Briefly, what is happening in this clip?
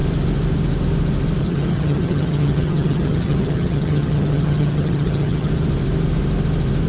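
Helicopter in steady cruising flight: a constant engine and rotor drone with a low, unchanging hum.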